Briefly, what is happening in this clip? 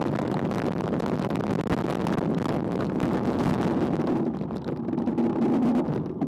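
Wind buffeting the microphone of a moving mountain bike, mixed with tyres rolling over a dirt trail.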